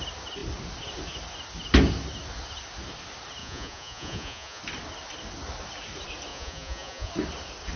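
Footsteps on the chequered steel-plate deck of a suspension footbridge, repeated low thumps with one much louder knock about one and a half seconds in. Insects chirp in short rapid pulses in the background.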